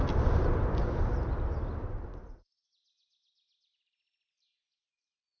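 Outdoor background noise, a low rumble with hiss, fading out over about two and a half seconds and then giving way to silence.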